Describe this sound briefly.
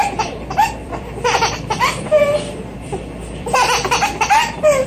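A baby laughing over and over in short, high-pitched bursts of giggles with brief pauses between them.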